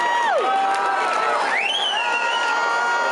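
Concert audience cheering, with long held whoops over the crowd noise. One whoop drops away in pitch under half a second in, and another rises sharply about one and a half seconds in.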